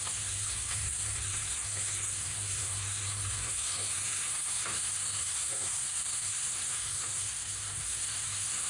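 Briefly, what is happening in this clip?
Chopped onion sizzling in hot oil in a non-stick frying pan, stirred with a wooden spatula that scrapes lightly on the pan.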